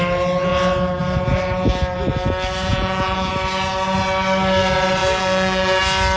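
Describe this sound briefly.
Twin Evolution gas engines of a Cessna 337 RC scale model, mounted front and rear in push-pull, running steadily in flight.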